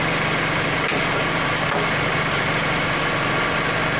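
Car engine idling steadily, with a few short light clicks or knocks from work under the hood: one at the start, one about a second in, one near two seconds and one near the end.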